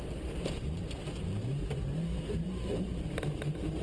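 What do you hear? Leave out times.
Jeep Cherokee XJ engine revving up and down.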